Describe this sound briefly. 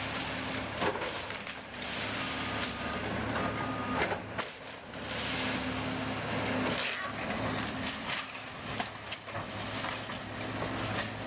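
Demolition excavator's diesel engine running while its bucket tears into a brick building, with repeated crashes and cracking of falling brick and splintering timber.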